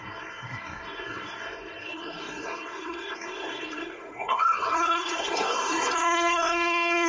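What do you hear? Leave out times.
WAG-7 electric locomotive horn sounding one long, unbroken blast as the locomotive approaches.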